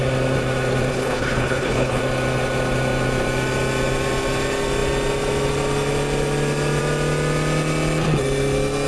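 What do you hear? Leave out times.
Kawasaki Z900RS's 948 cc inline-four engine on a full-system exhaust, heard from the rider's seat while riding.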